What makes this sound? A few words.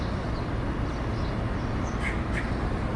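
bird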